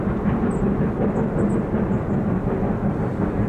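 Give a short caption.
USATC S160 class steam locomotive working out of sight, a steady rumble of exhaust and running gear.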